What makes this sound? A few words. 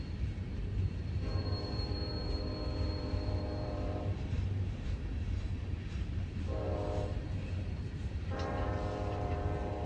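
train horn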